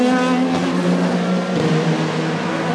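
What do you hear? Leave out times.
Vanwall Vandervell 680 hypercar's Gibson GL458 4.5-litre V8 at racing speed, passing several times in a row. The engine note climbs through upshifts and drops away as the car goes by.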